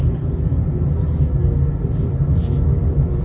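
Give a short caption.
Domestic cat purring steadily, a low rumble close to the microphone.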